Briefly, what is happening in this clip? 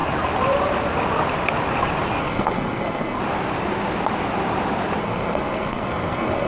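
Steady outdoor background hiss, broken by a few sharp clicks or knocks.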